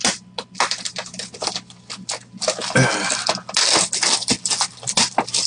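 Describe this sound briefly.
A sealed box of baseball cards being unwrapped: the wrapping tears and crinkles in a run of irregular crackles and rips.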